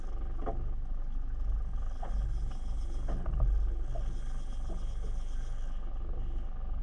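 Fishing reel being cranked in spells during jigging: a high whirring hiss that starts and stops several times, with a few light clicks. Under it runs a steady low rumble.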